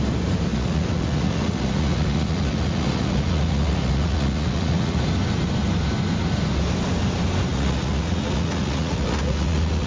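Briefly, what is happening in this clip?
A C-130's four Allison T56 turboprop engines and propellers droning steadily in cruise flight, heard inside the flight deck: a deep, even drone with a hiss over it.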